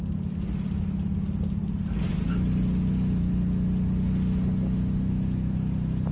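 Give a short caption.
Rear-mounted engine of a Stagecoach London bus heard from inside the passenger saloon, running loud with a steady drone.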